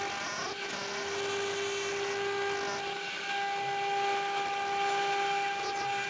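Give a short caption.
BMG-1325M CNC router spindle milling an aluminium plate: a steady high whine.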